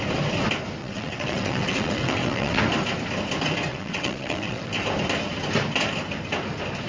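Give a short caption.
Jaw crusher running in a rock-crushing plant: a loud, continuous mechanical din with irregular clattering of stone being broken.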